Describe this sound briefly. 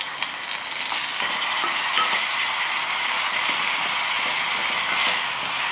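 Minced meat and chopped scallions frying in oil in a stone pot, stirred with a wooden spoon.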